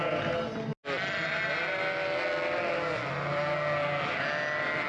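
A flock of ewes and lambs bleating together, many overlapping calls at different pitches, as the lambs and ewes call to find each other while mothering up. The sound cuts out for a split second about half a second in.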